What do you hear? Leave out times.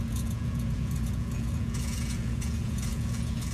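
Steady drone of a diesel locomotive's engine heard from inside the cab at about 80 km/h, with a strong low hum and the faint irregular clicking of wheels over the track.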